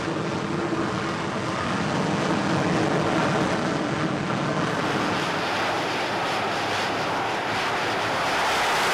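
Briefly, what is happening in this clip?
Jet engine of an X-47B carrier drone running at the catapult.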